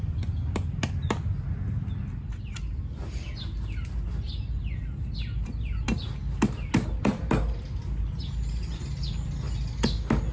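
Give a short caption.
Knife chopping on a cutting board in short bursts of three or four sharp strikes, with birds chirping faintly in the background.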